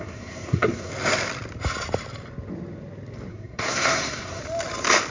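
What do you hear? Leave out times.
Shovel scooping crushed stone and tipping it into a metal wheelbarrow.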